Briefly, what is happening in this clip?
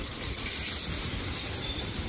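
Car wash foam-spraying equipment.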